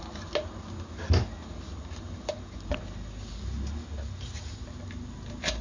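Plastic housing of an LG front-loading washing machine drain pump clicking and knocking as the motor section and pump head are handled and fitted together, with one louder knock about a second in and a few lighter clicks after it.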